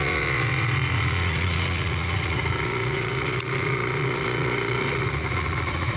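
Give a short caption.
Racing lawn mower's engine run hard, heard from on board, its revs dropping and climbing back again several times as the mower lifts off for the turns and accelerates out of them.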